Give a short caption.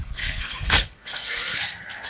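Clothes being handled close to the microphone.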